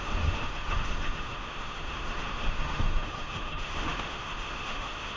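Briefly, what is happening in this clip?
River water rushing over shallow riffles around a whitewater kayak, with the splash of paddle strokes and the bow cutting through the current, heard from the cockpit. Uneven low rumbles of wind buffet the microphone throughout.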